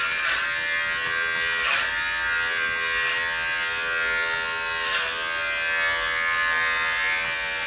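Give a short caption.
Corded electric hair clipper buzzing steadily as it is run through the hair.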